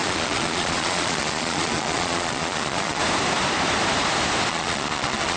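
Heavy storm waves breaking and churning on a sandy beach: a steady, even rush of surf.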